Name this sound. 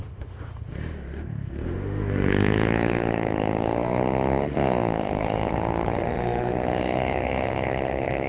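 motorcycle engine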